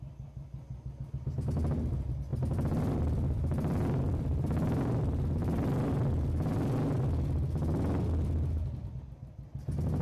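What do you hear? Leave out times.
Royal Enfield single-cylinder engine running through an aftermarket exhaust.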